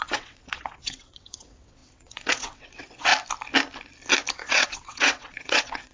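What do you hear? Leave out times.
Close-miked chewing of a mouthful of flying fish roe (tobiko).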